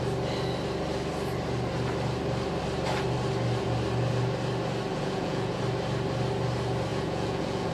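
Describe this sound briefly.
Steady low machine hum, unchanging throughout, with a faint tick or two.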